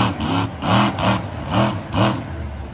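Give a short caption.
Monster truck engine revving hard in repeated throttle bursts, its pitch climbing and falling with each one.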